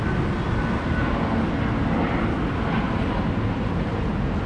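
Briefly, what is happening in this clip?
Road traffic: cars passing on a multi-lane city street, with engine hum and tyre rumble.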